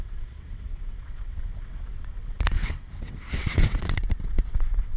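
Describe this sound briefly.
Acura SUV driving over a gravel road.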